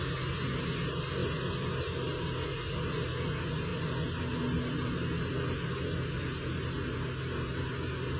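Caterpillar backhoe loader's diesel engine running steadily, a constant low hum under an even hiss.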